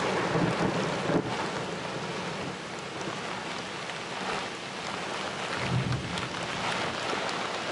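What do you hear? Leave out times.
Heavy rain from a severe thunderstorm pouring steadily.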